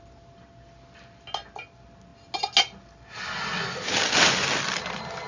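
A few sharp clinks of a ceramic decoration being handled, the loudest nearly three seconds in, then a couple of seconds of a plastic shopping bag rustling.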